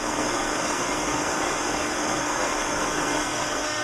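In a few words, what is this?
router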